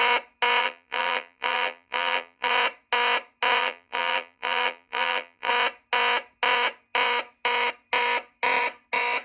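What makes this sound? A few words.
fire alarm horn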